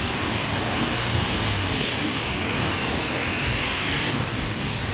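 Steady hiss of city traffic, tyres running on a wet road. The hiss eases slightly about four seconds in.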